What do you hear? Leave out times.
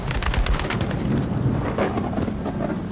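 A crow.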